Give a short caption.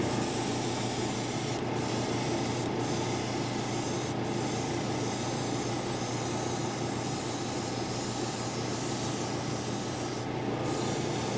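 Spray booth exhaust fan running steadily with a low hum, and an airbrush hissing as it sprays primer. The high hiss breaks off briefly several times.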